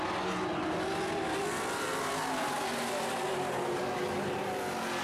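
A field of dirt-track stock pickup race trucks running together, several engines loud at once, their pitches drifting up and down as the trucks go by.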